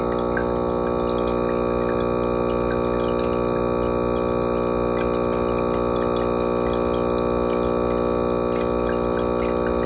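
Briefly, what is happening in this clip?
Steady electrical hum of running aquarium equipment, a motor drone with many overtones that holds unchanged, with faint scattered ticks and trickles of water over it.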